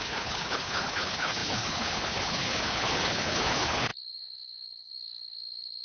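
Loud steady hiss of rain that cuts off abruptly about three and a half seconds in, leaving a thin, high, steady ringing tone that then stops.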